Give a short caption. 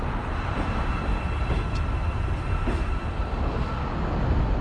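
New York City subway train on the elevated line.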